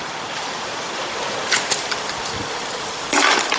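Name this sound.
splash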